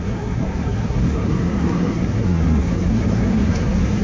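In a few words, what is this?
car interior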